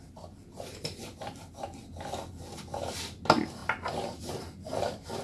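Hand brayer rolling back and forth over fabric, pressing it onto a sticky strong-grip cutting mat: soft repeated rubbing strokes, with a sharper knock about three seconds in.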